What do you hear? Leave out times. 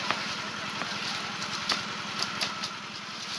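Small engine of a concrete mixer running steadily with an even fast pulse, overlaid by scattered sharp clicks and knocks.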